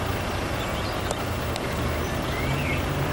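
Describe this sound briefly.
Distant diesel locomotive engine running with a steady low throb.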